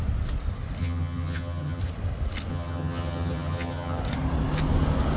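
Low vehicle engine rumble with scattered sharp clicks and crackles. About four seconds in, a steady engine hum rises and grows louder.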